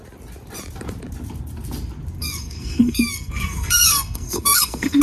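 Squeaky toy ball squeaking again and again in a West Highland white terrier's mouth as she chomps on it while trotting back. About six short, high squeaks, starting about halfway through.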